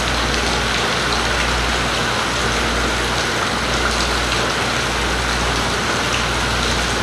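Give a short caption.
Steady rain falling, an even hiss with scattered small drop ticks, picked up by a phone's onboard microphone, over a low rumble that swells and dips.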